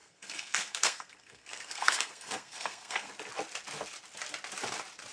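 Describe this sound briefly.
Clear plastic bag crinkling as hands pull it open and handle the booklets inside.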